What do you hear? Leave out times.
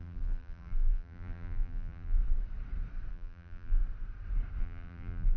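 Wind rumbling on an action camera's microphone while the wearer walks through tall grass.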